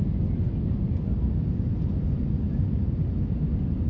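Airbus A320 heard from inside the passenger cabin during the landing: a steady low rumble of engine and airflow noise with no distinct bumps or changes.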